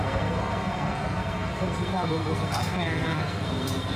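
Small stainless-steel centrifugal spin dryer with a 370 W electric motor running, its basket spinning with a steady low hum; it runs smoothly and quietly.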